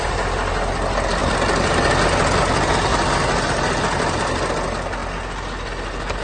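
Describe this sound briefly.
Truck engine sounds: early on an engine sound falling in pitch.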